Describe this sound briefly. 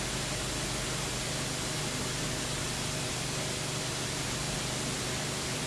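Steady hiss with a low hum and no other sound: the empty soundtrack of a silent home-movie film transfer.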